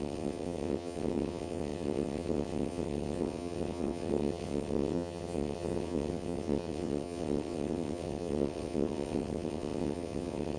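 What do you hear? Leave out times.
Carbureted engine of an 89 Chevy S-10 drag truck idling, heard from inside its cab.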